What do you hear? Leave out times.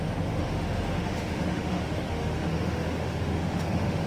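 Double-decker bus under way, heard from inside its upper deck: a steady low engine drone with road noise and a few faint clicks from cabin rattles.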